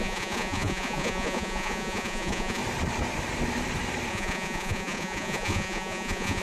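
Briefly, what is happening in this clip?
Poorva Express passenger train running fast, heard from an open coach door.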